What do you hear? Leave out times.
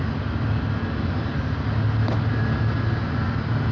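A steady low machine hum, like an engine running, swelling a little now and then.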